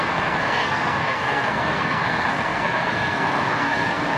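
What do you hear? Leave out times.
Italian high-speed electric train running past at speed.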